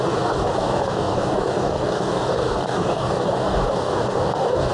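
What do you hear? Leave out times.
Steady hiss and crackle of a worn 1930s optical film soundtrack.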